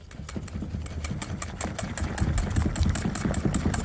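Wire whisk beating a thick chickpea-flour batter in a bowl, rapid even strokes of about nine a second with the wires clicking against the bowl, building up over the first second.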